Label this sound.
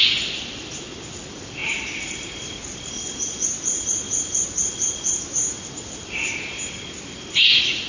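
owl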